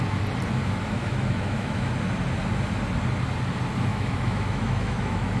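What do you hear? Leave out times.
Steady low hum with a hiss over it, from room ventilation, unchanging throughout with no distinct events.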